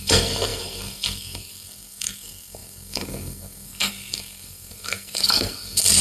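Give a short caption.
Close-miked eating sounds.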